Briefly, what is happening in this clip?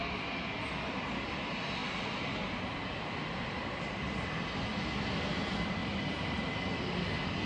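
A London Overground Class 378 electric train running into the platform.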